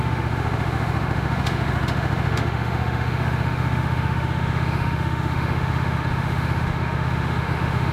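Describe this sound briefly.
Wood-Mizer LX150 portable bandsaw mill's engine running steadily.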